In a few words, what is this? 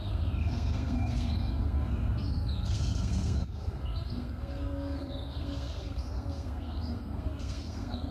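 bird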